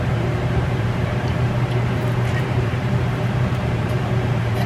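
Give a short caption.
Steady hum of a countertop convection air fryer oven running with its fan on while baking. Faint, scattered taps and scrapes come from a silicone spatula working soup out of a can into a steel bowl.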